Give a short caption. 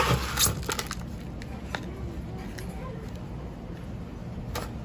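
Hands scooping and dropping loose potting mix into a plastic pot: irregular crunching and rustling of soil, with a few sharp knocks against the plastic.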